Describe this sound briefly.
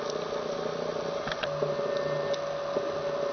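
Scuba diver's exhaled bubbles from the regulator, heard underwater through the camera housing.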